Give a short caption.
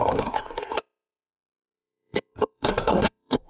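Small magnetic balls clicking and rattling against each other as they are peeled up, folded and pressed into rows by hand, in quick dense clatters.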